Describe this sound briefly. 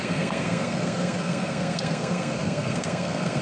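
Vehicle engine running at a steady idle, heard from inside the cab, with a few light clicks.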